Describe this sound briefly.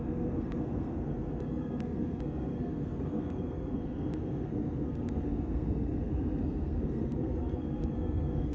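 Steady low drone of an airliner cabin in flight: engine and airflow noise.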